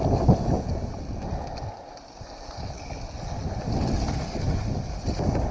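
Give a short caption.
Wind buffeting the microphone as a mountain bike rolls fast down leaf-covered dirt singletrack, with tyre rumble and frequent knocks and rattles from the bike over bumps.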